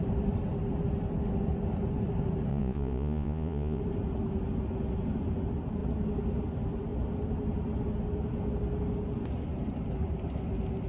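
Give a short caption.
A car driving along a paved highway, heard from inside the cabin: a steady rush of tyre and road noise with a constant hum.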